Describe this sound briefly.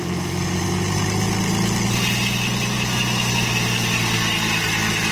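Engine-driven circular sawmill cutting through a log. The power unit's engine runs steadily under load.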